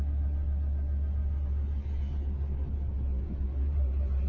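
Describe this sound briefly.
Vehicle engine droning steadily, heard from inside the cabin while driving.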